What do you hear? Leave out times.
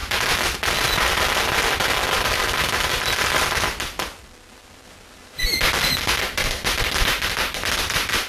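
Firecrackers going off on a toy stagecoach.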